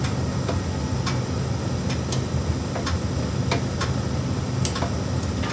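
Logs burning in a closed wood-burning stove: faint, irregular crackles and small pops, about one or two a second, over a low, steady rumble.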